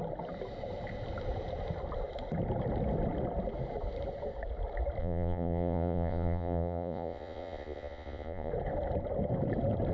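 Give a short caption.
Underwater sound of a scuba dive through a camera housing: a steady muffled rumble and hum.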